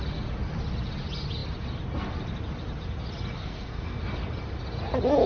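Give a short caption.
Birds chirping on and off over a steady low rumble, with short high chirps scattered throughout.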